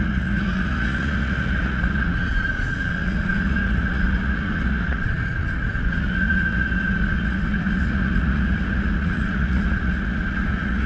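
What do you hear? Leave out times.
Side-by-side UTV engine running hard on the move, its note rising and falling again and again as the throttle is worked, with a steady high whine and a low rumble underneath, heard from on board.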